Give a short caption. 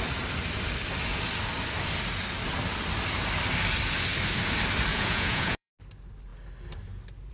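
A Toyota car driving on wet, slushy roads, heard from inside the cabin.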